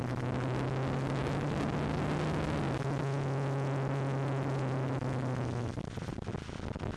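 Motorcycle engine running at a steady road speed, with wind rushing past the helmet or bike camera. The engine note drops slightly about two and a half seconds in. Around five and a half seconds in it falls back under the wind noise as the bike leans through a bend, then returns near the end.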